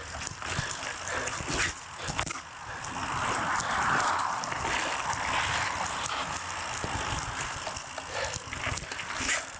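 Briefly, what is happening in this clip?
Polygon T7 full-suspension mountain bike rolling fast down a dirt trail: tyre noise on dirt and leaves, with scattered clicks and rattles of the bike over bumps.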